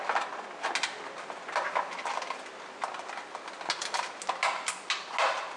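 Irregular plastic clicks and knocks of D-Link DHP-200 powerline adapters being handled: one pulled out of a power strip socket with a sharp click at the start, and the other picked up and lined up with the socket.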